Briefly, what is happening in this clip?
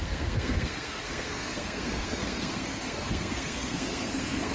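Wind gusting against the microphone over a steady wash of heavy rain and road traffic on a bridge.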